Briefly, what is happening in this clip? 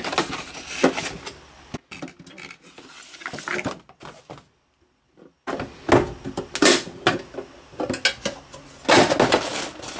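Clear plastic shrink wrap being torn and crinkled as a boxed gift set is unwrapped, with scattered taps and clicks from handling the cardboard box and a tin lunchbox.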